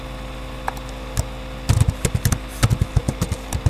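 Computer keyboard typing: a quick run of keystroke clicks starting about two seconds in, over a steady electrical hum.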